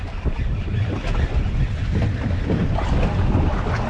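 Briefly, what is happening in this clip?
Strong gusting wind buffeting the microphone aboard a boat in choppy seas, with the wash of waves underneath.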